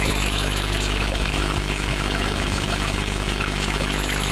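A steady, unchanging mechanical hum, like a motor running.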